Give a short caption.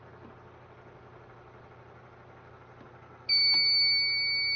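Aerosol canned test smoke sprayed in a few short puffs at a photoelectric smoke detector.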